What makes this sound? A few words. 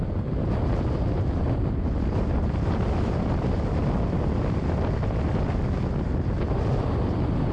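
wind noise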